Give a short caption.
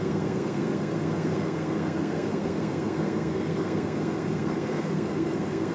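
Cessna P210 Centurion's engine and propeller droning steadily, heard inside the cabin in flight.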